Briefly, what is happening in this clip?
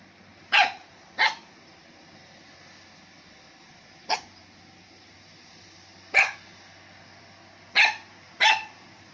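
A young dog barking in short, sharp yaps: about eleven barks at irregular intervals, some in quick pairs.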